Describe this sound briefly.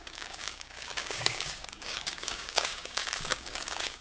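Small sealed plastic bags of diamond-painting drills, taped together in strips, crinkling and rustling as they are handled, with many small sharp clicks.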